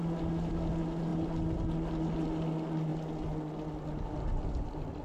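An Ariel Rider Grizzly e-bike's hub motor whines at a steady pitch under the hiss of its tyres swishing through rain on wet pavement. The whine fades out about three and a half seconds in.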